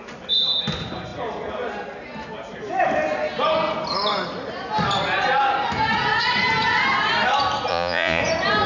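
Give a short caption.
Basketball game in a school gym: many overlapping voices of players and spectators calling and cheering, over the ball being dribbled and bouncing on the hardwood, all echoing in the hall.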